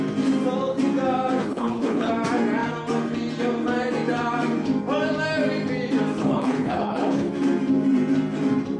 berlin, hobrechtstraße: mama bar - the city, the country & me: unknown folkie at mama bar
unknown folkie giving a concert at mama
the city, the country & me: may 6, 2008